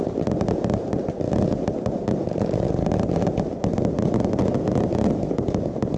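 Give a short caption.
Aerial fireworks display firing a dense, continuous barrage: launches and shell bursts bang in rapid, overlapping succession with no pause.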